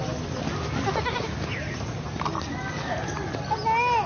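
Village ambience: a goat bleats among faint, scattered voices, with a louder falling call near the end.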